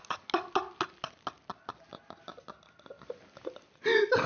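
A man laughing in short breathy pulses, several a second, fading over about three seconds, then a louder burst of laughter near the end.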